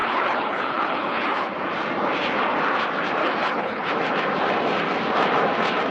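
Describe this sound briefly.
Twin General Electric F404 turbofans of a Swiss Air Force F/A-18C Hornet in a display flight, a loud jet noise that swells and fades as the jet manoeuvres.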